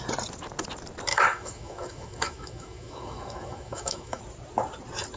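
Hands handling the scooter's motor cable and frame parts: scattered small clicks and rustles, with a sharper tap about a second in and a few lighter taps later.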